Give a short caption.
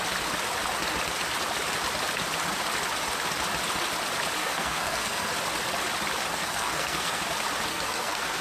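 Small woodland waterfall splashing over rocks into a shallow stream: a steady, even rush of running water.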